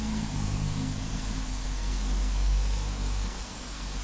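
Low steady hum with faint hiss, the hum easing off about three and a half seconds in.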